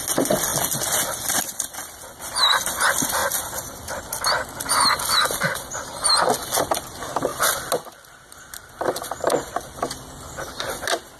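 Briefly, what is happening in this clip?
Two dogs, a West Highland white terrier and a beagle-rottweiler mix, sniffing and scrabbling in dry leaves and bark around a log. Irregular crackles and rustles come in clusters.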